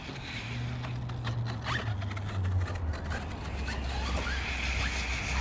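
Electric RC car driving on asphalt: motor whine and tyre noise with scattered ticks and rattles, over a low steady hum that drops in pitch twice.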